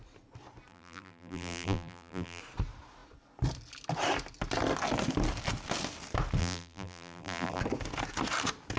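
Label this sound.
card packs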